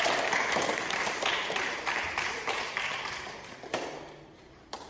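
Audience applause, a dense patter of many hands clapping that thins out and dies away over the last couple of seconds, ending in a few scattered single claps.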